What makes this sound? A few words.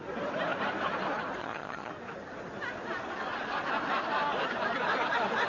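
audience laughter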